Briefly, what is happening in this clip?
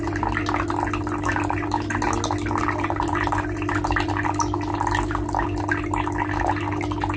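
Water trickling down a small homemade tabletop rock-waterfall fountain and splashing into its basin, with a constant patter of drips. A steady low hum runs underneath.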